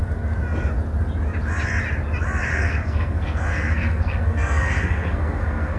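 A run of about five short animal calls, roughly one a second, over a steady low rumble.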